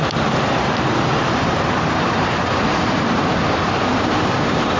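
Ford ambulance's engine running steadily as the truck pulls slowly out of the station bay, with a brief click shortly after the start.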